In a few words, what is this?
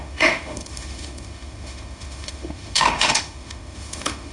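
knife cutting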